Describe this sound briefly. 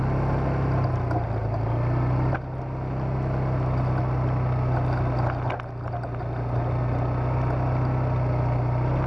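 Engine of a plow vehicle running steadily as it drives and plows a snowy road: a loud, deep, even drone that wavers a little in pitch and dips briefly a few times.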